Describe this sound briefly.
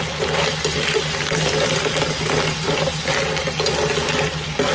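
Abalone in their shells sizzling in a wok.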